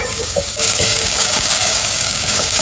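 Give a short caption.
Chopped onions sizzling as they fry in oil in a wok, being stirred with a spatula that clicks and scrapes against the pan.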